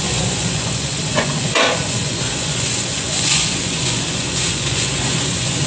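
Wooden spatula stirring and scraping shredded boiled chicken in a non-stick frying pan over a gas flame, with steady sizzling. A sharp knock of the spatula against the pan about one and a half seconds in.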